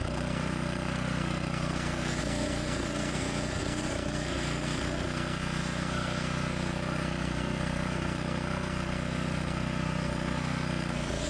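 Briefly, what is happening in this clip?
A portable generator's engine running steadily underneath, while a cordless DeWalt impact driver drives screws into pine boards in several short bursts of motor whine and hammering.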